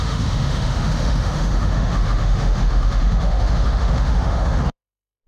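Heavy vehicle engine running steadily, strongest in the low end, with a dense hiss of noise over it; the sound cuts off abruptly about four and a half seconds in.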